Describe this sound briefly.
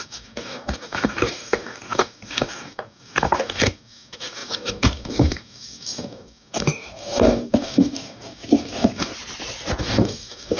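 Irregular handling noises of a portable juicer blender's plastic bottle and its paper packaging: rustling and crinkling paper with scattered clicks and knocks.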